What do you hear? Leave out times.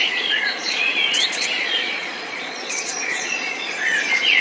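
A chorus of many birds chirping and calling together.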